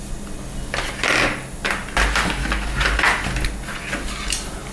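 Rustling and scraping of cardboard and plastic board-game pieces being handled by hand. There are two louder swishes, about a second and about three seconds in.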